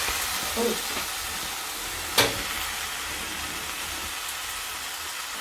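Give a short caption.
Slices of bread sizzling as they fry in a non-stick frying pan, a steady hiss.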